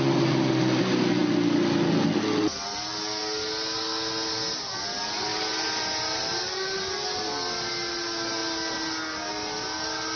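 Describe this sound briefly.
A turbocharged race-car engine running at high revs.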